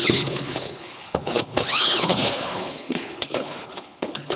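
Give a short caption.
Cordless autofeed drywall screw gun driving collated screws through drywall into OSB. The motor whines up and down in short runs, one per screw, about a dozen in all, with knocks in between.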